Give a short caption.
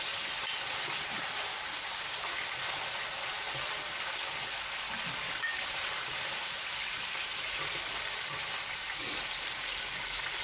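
Ribeye steak pieces sizzling in a hot wok, with scattered sharp clicks of metal tongs against the wok and a glass bowl as pieces are lifted out.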